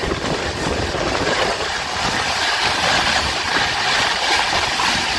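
Two express trains crossing at speed on adjacent tracks: the steady rush and wheel clatter of an electric locomotive and its LHB coaches going by alongside, over the running noise of the train being ridden, heard from its open door.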